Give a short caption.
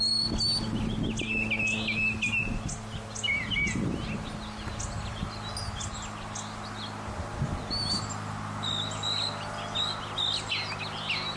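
Northern mockingbird singing: a long run of varied chirped phrases, many repeated several times in quick succession, over a steady low hum.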